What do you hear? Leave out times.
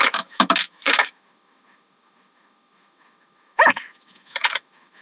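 A dog barking.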